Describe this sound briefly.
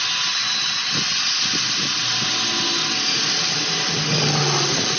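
Wood lathe spinning a wooden vase while the turning wood is sanded, with an angle grinder fitted with a sanding disc rubbing against it and later a hand-held abrasive, giving a continuous rasping hiss over a steady machine tone.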